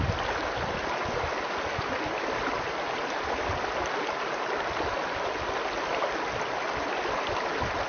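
Shallow mountain creek flowing, a steady burble of running water; low wind rumble on the microphone dies away just after the start.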